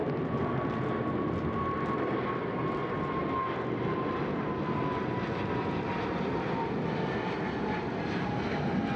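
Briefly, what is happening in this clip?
DHL Boeing 777F freighter's twin GE90 turbofans at takeoff thrust during the climb-out: a loud jet roar with a whine that slowly drops in pitch as the aircraft passes overhead and pulls away.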